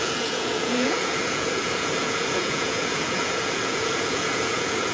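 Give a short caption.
Pet dryer blower running steadily: a constant rush of air from its nozzle with a steady motor hum, blowing onto a chinchilla's fur.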